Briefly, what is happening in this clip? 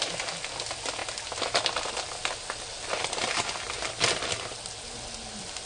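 Chopped onions frying in oil in an aluminium pot, sizzling steadily with scattered sharp crackles.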